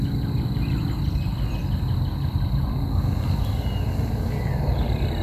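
Outdoor garden ambience: a low rumbling noise with a steady high-pitched tone, and a few faint short bird chirps scattered through.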